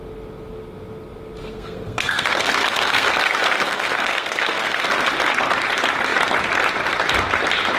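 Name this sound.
applause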